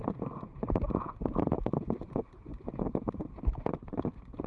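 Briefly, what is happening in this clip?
Mountain bike running fast down a dirt and grass trail: tyres rumbling over the ground and frequent irregular knocks and rattles from the bike over bumps, with wind buffeting the microphone.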